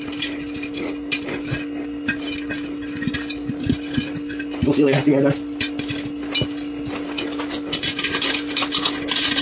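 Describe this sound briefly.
Scattered metal clinks and taps as hands work the parts of a two-piece ATV rim, with a couple of louder knocks, over a steady low hum.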